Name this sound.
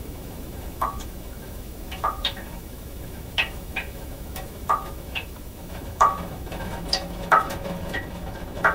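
water drip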